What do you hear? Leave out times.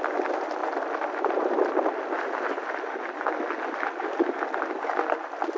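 Mountain bike tyres rolling over loose gravel: a steady crunching crackle, dotted with small clicks of stones.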